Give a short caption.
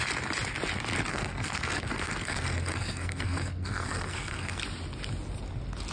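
Plastic courier mailer bag crinkling and crackling as hands handle it and pull it open.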